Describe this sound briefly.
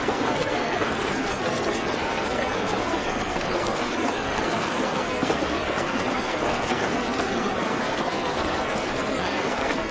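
A river running: a steady, even rush of flowing water that does not change.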